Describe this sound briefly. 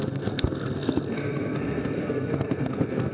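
Mountain bike riding along a rough dirt trail: knobby tyre rumbling over the ground, wind buffeting the camera's microphone, and frequent sharp knocks and rattles from bumps, over a steady low hum.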